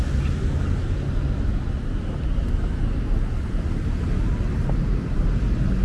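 Steady low rumble of road traffic on a city street, with a faint engine hum.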